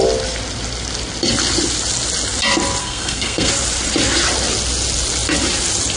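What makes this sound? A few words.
frying food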